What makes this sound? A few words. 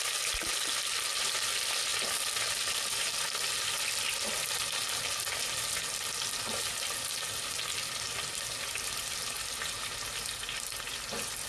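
frying food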